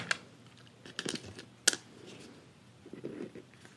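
Scattered small clicks and clinks of precut art-glass mosaic pieces being picked from a loose pile and set down onto the mosaic, with a sharper click about two seconds in.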